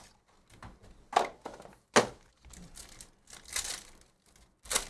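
A foil-wrapped trading card pack being torn open and crinkled by hand, with sharp knocks about a second and a half and two seconds in.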